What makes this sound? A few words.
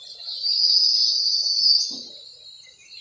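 bird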